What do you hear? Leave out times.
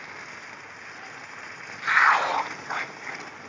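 Water poured from a small bowl into a kadai of frying chicken and cabbage curry.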